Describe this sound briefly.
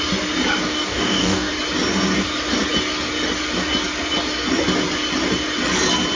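Electric mixer running steadily, beating egg whites to a meringue while hot sugar syrup is slowly drizzled in. The motor gives an even whir with a constant hum.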